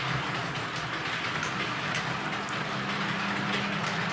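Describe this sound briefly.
Electric model train running along track laid on cork: a steady motor hum and wheel rumble on the rails, with occasional light clicks as the wheels roll along.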